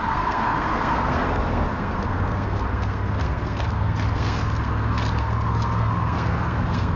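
A motor vehicle's engine running steadily, a low hum that sets in about one and a half seconds in.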